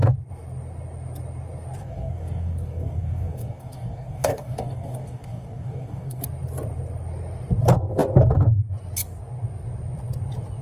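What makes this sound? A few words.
hand tools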